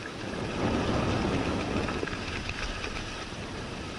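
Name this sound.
bicycle tyres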